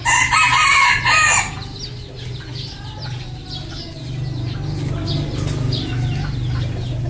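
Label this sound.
junglefowl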